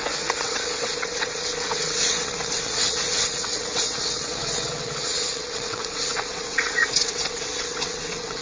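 Dry grass rustling and crackling as African elephants walk and feed through it, with scattered small snaps, over a steady hum.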